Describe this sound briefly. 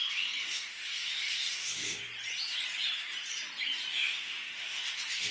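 A roomful of budgerigars chattering together: a steady, dense twittering made up of many quick clicks and short warbled notes.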